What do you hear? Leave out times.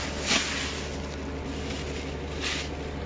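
Dry crackling and clicking as a hand rummages through brittle dried fish in a plastic bucket.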